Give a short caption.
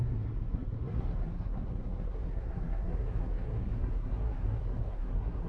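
BMW car's engine and road noise heard from inside the cabin while it is driven at speed on a race track; the low engine note shifts up and down with throttle and gear changes.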